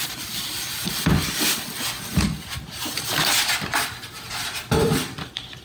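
Plastic bag rustling and a styrofoam packing insert rubbing as a boxed electric rice cooker is pulled free and set down on a table, with a few short knocks in between.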